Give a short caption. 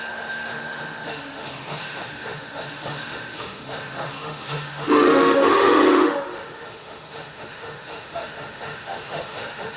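Rx class steam locomotives.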